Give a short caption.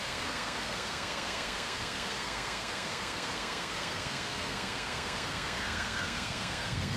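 Heavy rain falling steadily.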